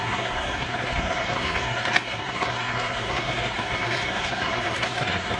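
Electric mixer beating cake batter, its motor running with a steady hum; a brief knock about one and a half seconds in.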